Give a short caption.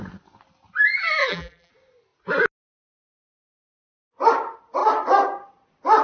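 A sequence of animal calls.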